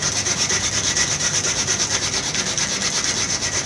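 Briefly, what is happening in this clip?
Hand sanding of a carved wooden bird head held in a vise, smoothing out notches cut under the head.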